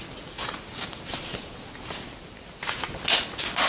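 A paperback picture book's page being turned by hand: soft paper rustling, then several sharp crackles and clicks about three seconds in as the page is handled and flipped over.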